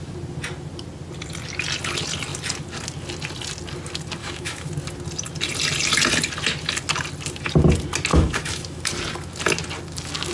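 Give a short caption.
Water poured from a glass jug into flour in a mixing bowl, and hands working the wet dough, with a few soft knocks as the jug is handled.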